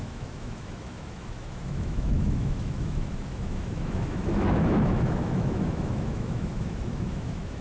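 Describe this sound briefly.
Thunderstorm: rain falling steadily.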